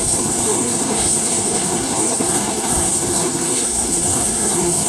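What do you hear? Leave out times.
Steady running noise of a crab-processing line's conveyor and machinery, loud and unbroken, with a constant high hiss and a few faint clatters.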